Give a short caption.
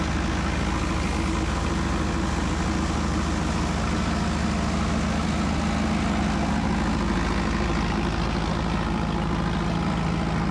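Tractor-powered Haramba thresher running steadily: the tractor engine turning the threshing drum and blower as a constant hum, with a continuous rushing of chopped straw being blown out.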